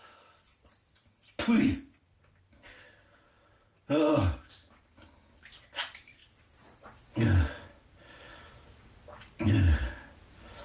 Content warning
I’m always chuckling at characters who vomit in shows because they usually just cough and spit up. Mine action is quite loud, violent, and rough. There’s really no way to do this stealthily.
ill, vomit, Natsot, sick, vomiting